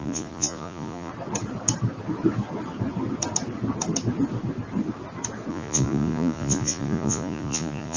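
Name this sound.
computer click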